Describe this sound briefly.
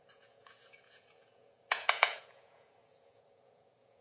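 A thin stick faintly scratching and scraping through the sand inside a glass sand-tapestry frame.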